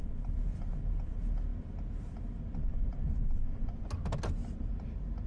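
Steady low rumble of a pickup truck driving, heard from inside the cab, with a quick cluster of four or five sharp clicks or rattles a little past three and a half seconds in.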